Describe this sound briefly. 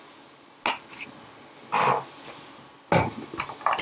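Rummaging in a makeup bag: cosmetic cases click and knock against each other amid rustling.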